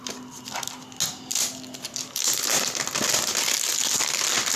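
Thin plastic packaging crinkling in the hand: a few light clicks and taps at first, then from about halfway in a couple of seconds of steady crinkling.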